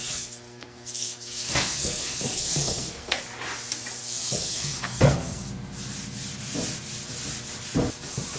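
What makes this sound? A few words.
hand sanding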